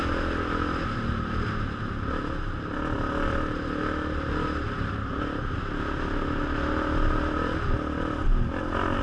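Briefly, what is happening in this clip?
Enduro dirt bike engine running under way, its revs rising and falling as it is ridden over rough trail, with a few knocks and clatter from the terrain.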